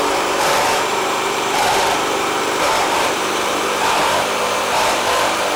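Makita GRJ02 40V XGT brushless reciprocating saw, orbital action off, cutting through a thick block of wood. A loud, steady sawing noise starts suddenly and holds an even level.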